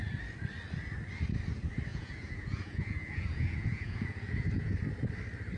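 Outdoor ambience: birds calling steadily in the background over an irregular low rumble on the microphone.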